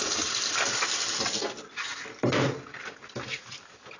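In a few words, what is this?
kitchen faucet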